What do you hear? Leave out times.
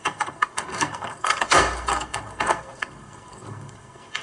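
Knocks and clicks at a wooden door as it is opened.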